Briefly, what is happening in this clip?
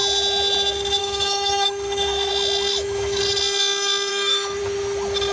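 CNC router spindle whining at a steady high pitch as its bit carves a wooden column turning on the rotary fourth axis.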